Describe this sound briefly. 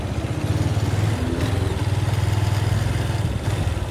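Motorcycle engine running steadily as the bike is ridden, its low hum swelling and easing with the throttle.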